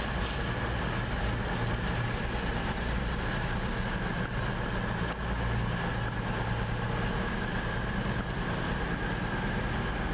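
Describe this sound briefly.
CrossCountry Voyager diesel-electric train running through the station, its engines droning steadily.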